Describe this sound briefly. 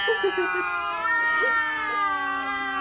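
A domestic cat yowling in one long unbroken cry.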